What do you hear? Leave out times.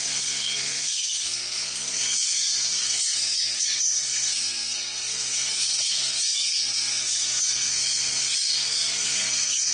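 Engine-powered brush cutter running at high speed while cutting grass, with a steady high hiss from the cutting. The engine note sags briefly several times as it takes load in the grass.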